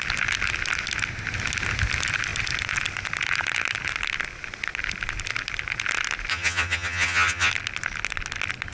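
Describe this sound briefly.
A windsurf board planing over choppy sea: a steady rush of water and wind, thick with crackling spray and droplets striking close to the microphone.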